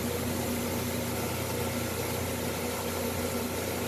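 Steady mechanical hum with an even hiss and faint steady tones, unchanging throughout.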